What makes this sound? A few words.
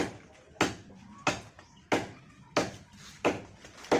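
wood chopping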